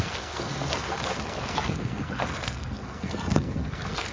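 Bare feet wading through ankle-deep seawater, with several short splashes as the feet move, over a low wind rumble on the microphone.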